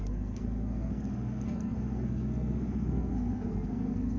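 Isuzu Erga city bus's diesel engine heard from inside the bus as it drives and accelerates: a steady low drone that grows gradually louder, with a faint rising whine in the first second.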